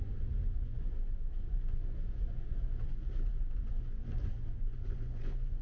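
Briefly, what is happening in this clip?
A steady, loud low rumble of vehicle noise, strongest in the bass.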